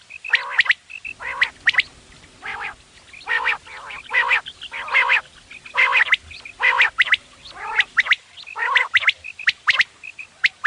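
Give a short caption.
Common quail calling over and over: a steady string of short, harsh notes mixed with quick, clear whistled notes.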